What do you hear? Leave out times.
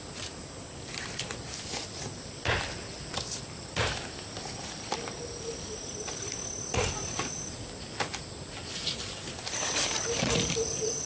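Wood being worked by hand.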